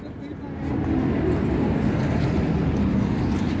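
Road traffic noise swelling about a second in and then holding steady.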